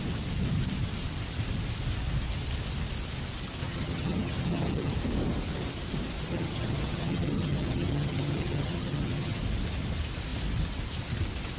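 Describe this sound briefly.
Steady rain falling, with low rumbles of thunder that swell and fade several times.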